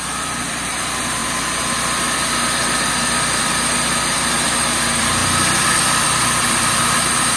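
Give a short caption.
Small engine running steadily.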